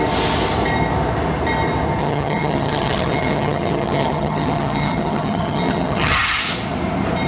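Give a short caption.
Kansas City Southern diesel locomotives running past close by, pulling a double-stack container train.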